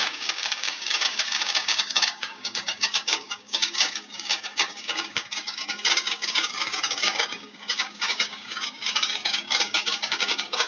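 Stick welding arc crackling and sputtering as a fillet bead is run joining steel pipe to steel plate. It starts abruptly as the arc is struck, crackles unevenly throughout, and breaks off sharply about a second before the end.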